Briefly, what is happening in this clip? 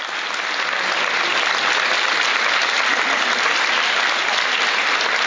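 Large audience clapping in a standing ovation.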